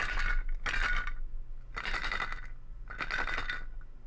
Sound effects > Other
I recorded this recently because I wanted some kind of sound that'd be similar to candies being shaken about in a gumball machine. And I had a bunch of pencil cap erasors and a half-plastic half-glass (I think?) box. Might want to see if I can do the same with some actual gumballs, though. Recorded in Audacity on Linux with a RODE NT1, going through a Behringer U-Phoria UM2. No post-processing was done.